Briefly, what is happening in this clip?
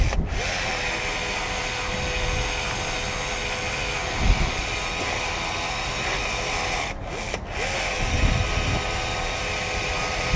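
Cordless caulking gun's electric motor driving the plunger to lay a urethane bead around a windshield's edge.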